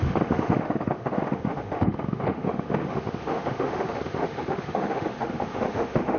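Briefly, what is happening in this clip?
Fireworks display: a dense, unbroken barrage of aerial shells booming and crackling, starting abruptly.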